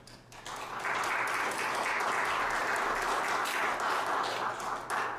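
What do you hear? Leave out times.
Applause.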